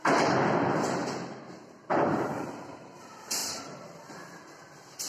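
Two loud thuds about two seconds apart, each with a long echoing decay, followed by two lighter knocks.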